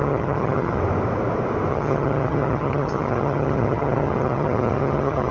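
Steady low rumble of a harbour tug's and a ship's diesel engines working as the vessels manoeuvre, with a constant low hum under it.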